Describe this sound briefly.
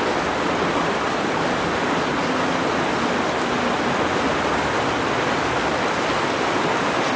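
Shallow, fast mountain river rushing steadily over a stony bed.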